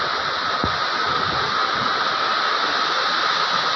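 Strong typhoon wind rushing and buffeting against a phone microphone: a steady, loud rushing noise, with a single sharp knock about a second in.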